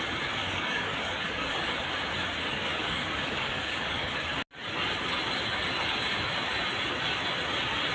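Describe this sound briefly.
Cord-making machines running, their spinning yarn carriers, spools and chain drives making a dense, steady mechanical rattle.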